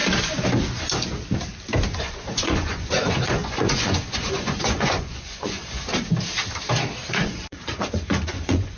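Irregular knocks, clunks and footfalls as children climb the steps of a bus and clamber over its floor and bench seats.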